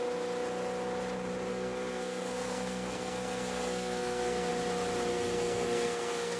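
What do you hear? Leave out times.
Tow boat's engine running steadily at speed with a constant whine, over the rush of wind and water.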